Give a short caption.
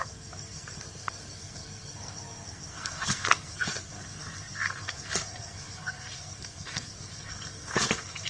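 Scattered knocks, taps and scrapes on a plastic basin as a kitten paws at a live crab.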